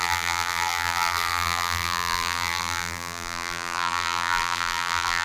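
Storm waves breaking over a seawall, heard through a window as a steady rushing noise that eases about three seconds in and swells again a second later.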